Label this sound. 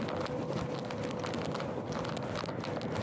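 footsteps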